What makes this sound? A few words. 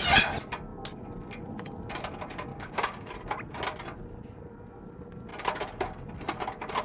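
angle grinder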